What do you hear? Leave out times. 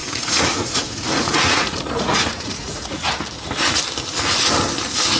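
Gas welding torch flame hissing against sheet steel, with irregular crackles and pops as the metal melts and throws sparks.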